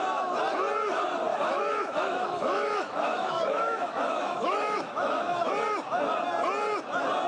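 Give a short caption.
A large crowd of men chanting and shouting loudly together in a continuous stream of rising-and-falling calls.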